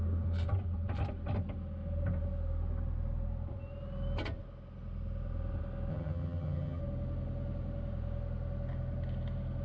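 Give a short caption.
Excavator's diesel engine running steadily with a thin, even whine.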